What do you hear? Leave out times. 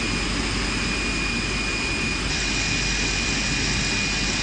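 PE foam profile extrusion line running: a steady machinery drone with a constant high-pitched whine.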